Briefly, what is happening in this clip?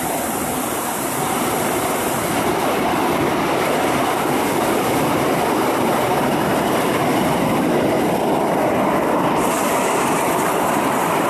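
Heavy tropical rain pouring down, a loud steady hiss of rainfall that holds without a break.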